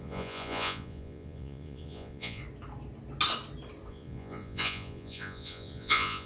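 Metal fork and spoon clinking and scraping against a ceramic plate while twirling fettuccine, with a few sharp clinks, the loudest about three and a half seconds in and near the end. A short slurp of noodles comes about half a second in.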